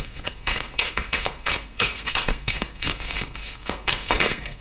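A tarot deck being shuffled by hand to draw a clarifying card: a quick, irregular run of soft card snaps and flicks.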